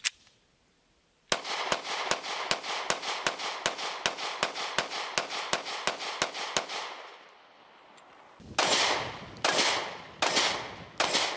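Anderson Manufacturing Kiger 9C 9mm pistol being fired. After a few sharp clicks, a fast string of about twenty shots comes at roughly four a second. After a brief pause, slower single shots about two-thirds of a second apart follow, each with a longer echo.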